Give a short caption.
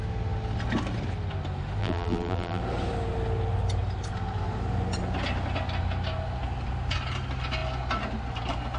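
A Komatsu PC15 mini excavator's diesel engine runs steadily under load, with a hydraulic whine rising and falling as the controls are worked. Frequent clanks, knocks and scrapes come from the bucket and arm.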